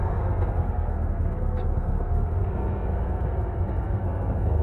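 A customized 1960 VW Beetle with a fuel-injected, performance-exhaust engine, heard from inside the cabin while driving: a steady low engine rumble mixed with road noise, dipping briefly just before the end.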